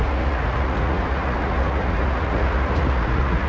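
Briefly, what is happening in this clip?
Street traffic and wind noise heard from a bicycle-mounted action camera while riding, a steady low rumble with a few short ticks.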